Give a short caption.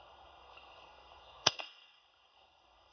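A single shot from a Hatsan Invader Auto, a .25-calibre pre-charged pneumatic semi-automatic air rifle.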